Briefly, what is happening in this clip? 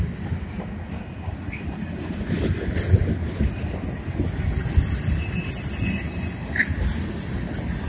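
Freight cars of a long manifest train rolling past on a curve: a steady rumble of steel wheels on rail.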